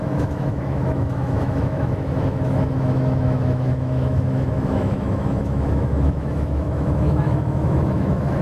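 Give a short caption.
Cabin sound of a Nova LFS city bus under way: its Cummins ISL straight-six diesel runs through a ZF six-speed automatic, with road rumble. The engine hums steadily.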